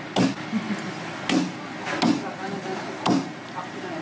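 A large knife chopping monkfish into pieces on a thick wooden chopping block: five sharp strikes, about a second apart.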